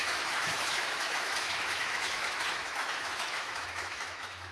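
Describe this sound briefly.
Congregation applauding, loud and sustained.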